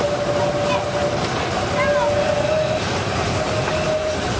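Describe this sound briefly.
Narrow-gauge railway carriage running along the track, its wheels clattering on the rails.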